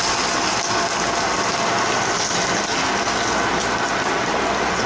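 Smoking-hot oil sizzling and crackling over chili flakes, scallion and garlic in a small bowl: a steady hiss with faint pops that slowly settles.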